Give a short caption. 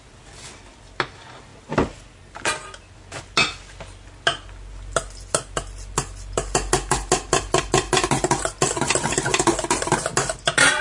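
Wire hand whisk beating a mousse base in a stainless-steel bowl.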